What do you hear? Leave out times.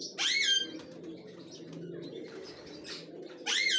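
A flock of domestic pigeons cooing continuously in a low murmur.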